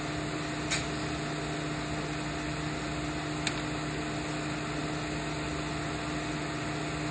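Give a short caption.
Steady low background hum with an even hiss beneath it, the drone of a commercial kitchen, with a few faint ticks.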